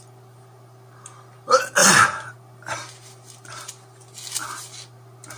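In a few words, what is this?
sneeze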